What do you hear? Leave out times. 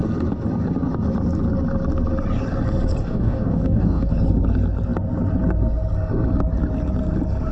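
Steady, dense underwater crackling and rumbling, heard through a diver's camera in the water.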